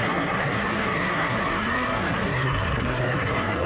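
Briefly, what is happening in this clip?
A dirt-track sportsman modified's crate V8 engine at racing speed, heard from inside the cockpit.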